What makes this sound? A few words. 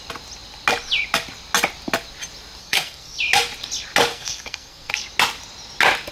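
wood chopping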